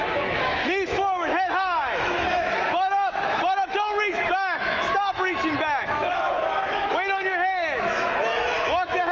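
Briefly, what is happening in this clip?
Several voices shouting over one another without a break: coaches and spectators calling out to the wrestlers during a wrestling match.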